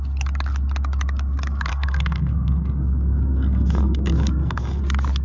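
Clicking, rattling and scraping as a spray paint can is handled over cardboard boxes, over a steady low rumble.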